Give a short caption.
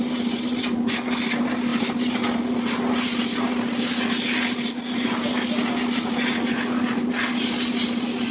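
Compressed-air paint spray gun hissing steadily, with a steady low hum underneath and a few very brief breaks in the hiss.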